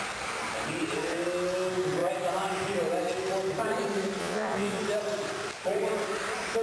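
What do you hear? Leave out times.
Indistinct voices talking over a steady hiss of electric 1/10 scale 2wd buggies, 17.5-turn brushless class, racing on an indoor dirt track.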